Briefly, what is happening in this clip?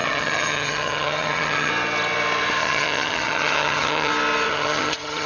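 Engine and pusher propeller of a powered hang glider (microlight trike) droning steadily as it flies overhead.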